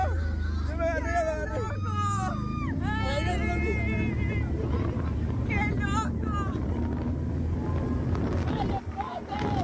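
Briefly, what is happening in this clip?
Small motorcycle running under way, a steady low engine rumble with wind noise.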